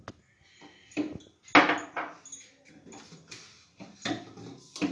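Steel spoon scooping and scraping flour into a plastic mixing bowl, with several short knocks and clinks of spoon against bowl.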